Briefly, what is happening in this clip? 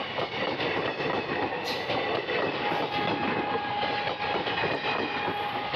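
Loud passing of Indian Railways ICF passenger coaches at close range, their steel wheels and bogies clattering steadily on the rails.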